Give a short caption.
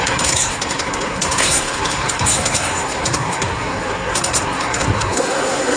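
A lever block (ratchet chain hoist) being worked by hand.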